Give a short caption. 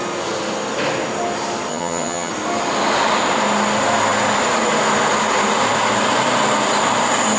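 Tractor-trailer semi truck manoeuvring slowly at close range, its diesel engine running with a steady low hum.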